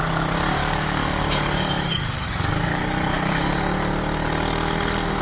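Kymco Xciting S 400i maxi-scooter's single-cylinder engine running at a fairly steady pitch through an aftermarket Orion carbon-tip exhaust fitted with a dB killer, under way in traffic.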